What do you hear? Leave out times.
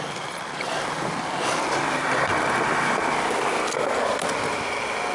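Skateboard rolling on concrete.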